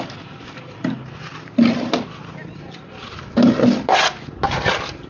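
Steel plastering trowel working a fresh coat of white cement on a wall: about seven sharp scrapes and knocks of the blade at irregular intervals, the loudest a little past the middle.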